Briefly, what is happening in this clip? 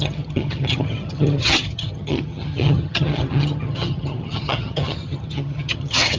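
Close-miked eating by hand: chewing a mouthful of rice and fish curry, with many irregular sharp mouth clicks and smacks, and fingers working the rice on the plate.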